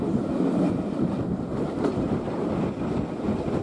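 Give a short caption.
Carriage of a steam-hauled passenger train running along the line, heard through an open carriage window: a steady rumble of wheels on the rails with many light clicks throughout.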